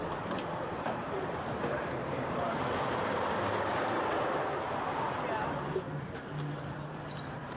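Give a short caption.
City street ambience: steady traffic noise with indistinct voices underneath.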